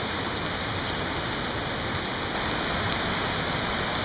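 Steady rushing hiss with a few faint pops from a freshly lit campfire of twigs and moss tinder; the hiss grows a little louder about two and a half seconds in.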